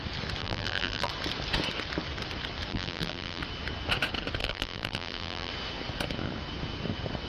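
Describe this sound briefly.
Hamster nibbling a bok choy stem: scattered crisp clicks and crunches over a loud steady hiss with a thin high whine.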